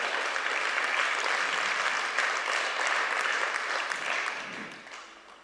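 Congregation applauding, the clapping dying away near the end.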